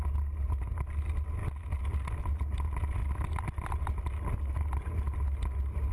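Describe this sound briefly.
A mountain bike riding a dirt trail, heard from a handlebar-mounted camera: steady wind rumble on the microphone, with the bike and camera mount rattling and knocking over bumps.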